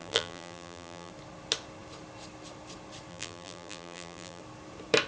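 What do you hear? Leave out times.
Sparse small clicks and taps of folding-knife parts and tiny screws being handled and worked with a small driver, over a faint steady hum.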